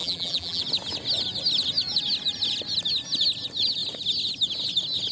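A crowd of baby chicks peeping all at once: many high, quick, downward-sliding peeps overlapping in an unbroken chorus.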